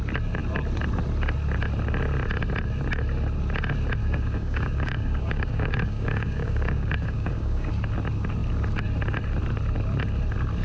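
Wind buffeting the camera microphone in a steady rumble, with choppy sea slapping and splashing against the hull of a small inflatable boat in many short sharp hits.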